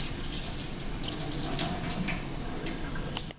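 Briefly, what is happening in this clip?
A steady, fairly loud rushing noise.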